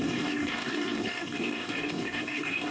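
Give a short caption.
Toilet flushing: water rushing and swirling down the bowl.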